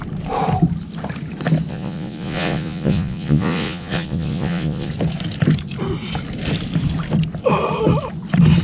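Sea water slapping and splashing against a plastic Hobie fishing kayak's hull, with many short clicks and knocks from the rod, reel and gear, the loudest near the end. A short vocal sound comes about seven and a half seconds in.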